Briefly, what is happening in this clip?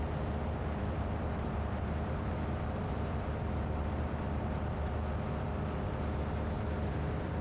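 Piston engine and propeller of a small aircraft running steadily in flight, a constant drone.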